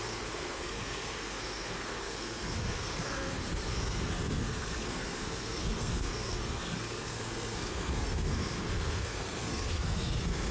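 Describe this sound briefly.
Crickets and other insects chirping in the bush, a faint high chirp repeated at an even pace.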